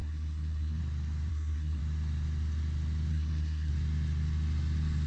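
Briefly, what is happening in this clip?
Case MXU 125 tractor's engine running steadily as it pulls a power harrow across the field, a deep, even drone that grows slowly louder as the tractor draws near.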